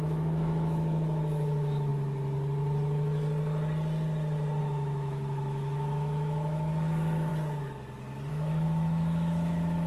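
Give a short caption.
Fishing boat's engine running, its pitch wavering up and down.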